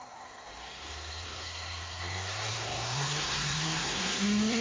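Brushless electric motor and propeller of a Volantex ASW28 RC glider spinning up under a slow throttle increase: a whine that climbs steadily in pitch and loudness for about four seconds, then holds level near the end. At this slow throttle-up the prop adapter grips the motor shaft normally, without the skipping that a fast throttle burst causes.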